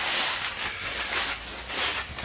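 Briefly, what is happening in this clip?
Footsteps through dry leaves with rustling and handling noise, uneven swells of scuffing.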